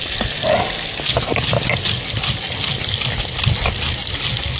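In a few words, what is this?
grinding stone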